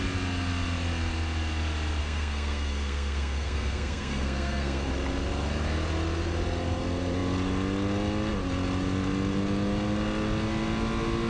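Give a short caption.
Sport motorcycle engine under hard acceleration on track, its pitch climbing and dropping back several times at upshifts.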